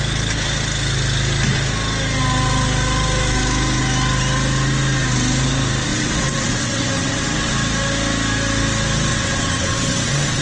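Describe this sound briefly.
Small gasoline engine of a stand-on Z-Plug lawn aerator running steadily as the machine is driven across a concrete floor.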